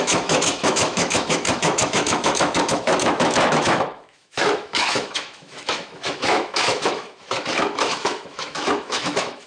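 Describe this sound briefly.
Steel bench plane shaving across a glued-up wooden table top while its show face is flattened: fast, repeated rasping strokes.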